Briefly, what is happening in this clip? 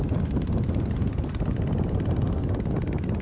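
A large engine running hard, a loud, dense, steady noise.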